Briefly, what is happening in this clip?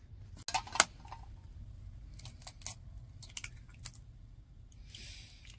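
Scattered clicks and taps of a metal spoon against a large aluminium bowl as a thick mashed potato-and-meat filling is stirred, with eggs being cracked into the bowl.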